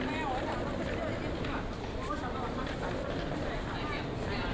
Taipei Station, Taipei City - Walk into the station
Walk into the station, Walking on the ground floor
Taipei City, Taiwan